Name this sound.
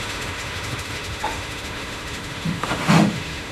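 sizzling food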